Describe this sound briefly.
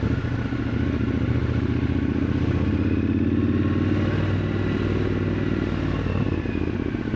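Triumph Scrambler 1200 XC's parallel-twin engine running under way.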